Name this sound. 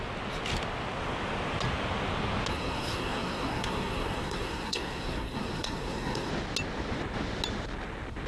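cleaver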